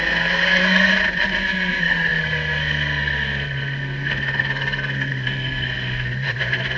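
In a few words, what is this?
race car engine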